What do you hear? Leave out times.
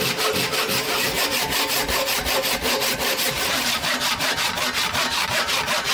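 Woodworking sounds: a few sharp knocks as old wooden handle pieces are handled.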